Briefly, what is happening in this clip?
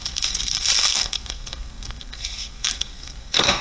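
Craft paper rustling and crinkling as sheets of card stock and patterned paper are handled.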